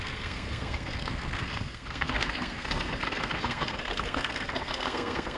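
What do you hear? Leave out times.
Mountain bike descending a rough enduro trail at speed, heard from an action camera on the rider. Wind buffets the microphone over a constant rumble of tyres on dirt and rock, with a running rattle of knocks from the chain and suspension over the bumps.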